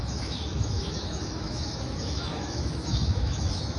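Insects buzzing in a steady high-pitched chorus that swells and fades in patches, over a low uneven rumble.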